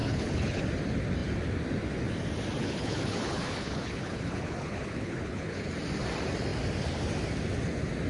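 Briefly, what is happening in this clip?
Ocean surf breaking and washing up a sandy beach, a steady rushing noise, with wind buffeting the microphone.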